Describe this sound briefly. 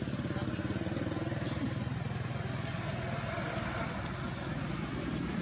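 Passing road traffic.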